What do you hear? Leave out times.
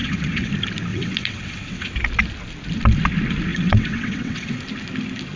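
Underwater sound picked up through a camera's waterproof housing: a steady low rumble of water with gurgling bubbles from a scuba diver's breathing.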